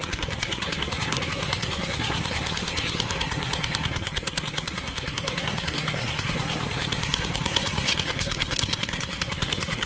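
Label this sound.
diesel engine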